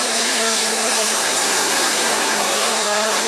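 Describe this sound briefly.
String trimmer revving up and down as it cuts grass.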